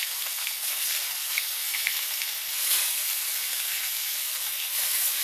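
Pieces of tilapia frying in hot oil in an iron kadai: a steady sizzling hiss that swells briefly about two and a half seconds in.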